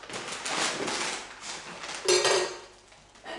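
Kitchenware clattering and scraping as a bowl and plate are handled beside a dough trough, in a string of short rustling knocks, loudest about two and a half seconds in.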